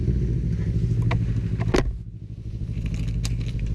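Motorcycle engine idling steadily, with one sharp knock about halfway through.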